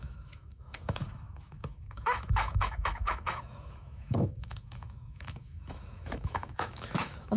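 Rubber stamps on clear acrylic blocks being scrubbed and tapped on a stamp-cleaning pad in a hinged plastic case: scattered scuffs and plastic clicks, with a dull thunk about two and a half seconds in.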